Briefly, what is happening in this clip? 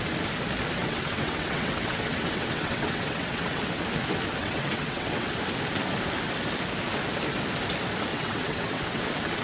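Steady rain falling.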